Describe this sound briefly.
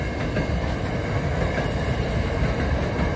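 Pacific National freight train passing close by: a steady, loud rumble and clatter of wagon wheels on the rails, with a faint high ringing above it.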